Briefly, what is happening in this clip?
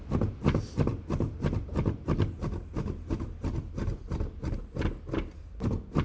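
A large crescent-shaped cleaver hand-mincing raw meat on a cutting board.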